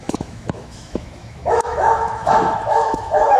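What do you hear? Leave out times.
A dog barking.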